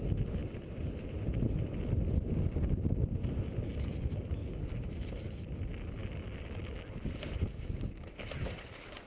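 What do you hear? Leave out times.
Road bicycle on home-made spiked tyres rolling over snow-covered ice.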